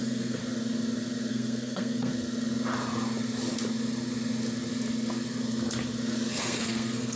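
Steady low electrical hum with a few faint separate clicks scattered through it.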